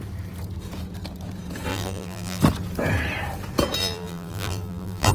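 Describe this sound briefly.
Gritty scraping and clinking as debris is picked from a crumbling concrete septic distribution box, with scattered knocks.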